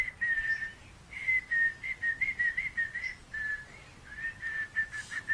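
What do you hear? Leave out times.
A person whistling a tune: one high, thin line that wavers and trills from note to note, with a couple of short breaks.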